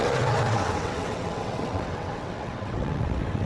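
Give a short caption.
Cars driving past on a wet street, their tyres hissing on the wet pavement.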